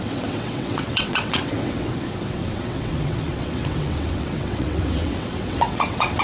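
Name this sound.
sewing needle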